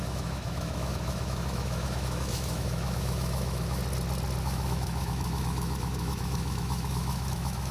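Freshly tuned twin-turbo LS V8 in a Toyota 80 Series Land Cruiser idling steadily, heard at the rear exhaust. Not obnoxiously loud, but clearly audible.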